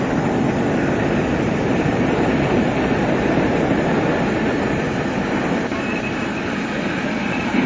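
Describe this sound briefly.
Coal-fired steam locomotive rolling slowly into a station with its train, a steady rumble of running gear and wheels on rail.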